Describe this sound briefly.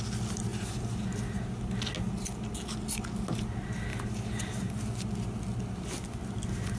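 Scissors snipping satin ribbon amid quiet handling of ribbon and fabric.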